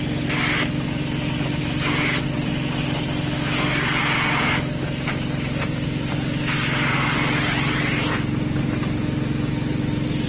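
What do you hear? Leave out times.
Truck-mounted carpet cleaning unit running with a steady drone, while an upholstery wand is worked over microfiber fabric.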